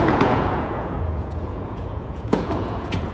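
Tennis racket striking the ball on a serve: one sharp crack that echoes around a large indoor hall. Further ball strikes follow near the end as the rally goes on.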